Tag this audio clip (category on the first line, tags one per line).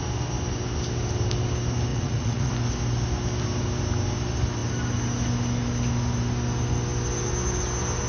Soundscapes > Other
interlochen
buildings
courtyard
fieldrecording